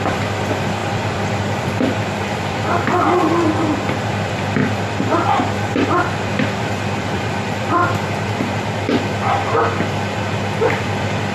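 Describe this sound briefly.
Utensils knocking and scraping in a stainless steel frying pan as marinated chicken pieces are tipped in and stirred into fried onions and spices.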